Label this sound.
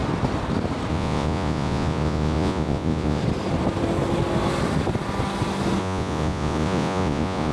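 car engine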